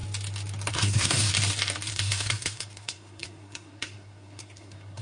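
A pan of orange juice and soy sauce sauce heating on a glass-top electric hob, nearly at the boil: a steady low hum with crackling about a second in, then scattered light ticks.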